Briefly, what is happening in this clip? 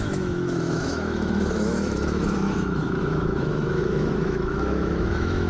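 Kawasaki KLX110 dirt bike's small single-cylinder four-stroke engine running under throttle, its revs rising and falling over and over as it is ridden, heard close from the handlebars.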